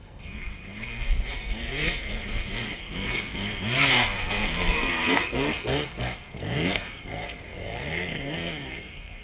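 Dirt bike engines revving up and down again and again under load on a steep, slippery hill climb. The revs are loudest about three and a half and six and a half seconds in and die away near the end.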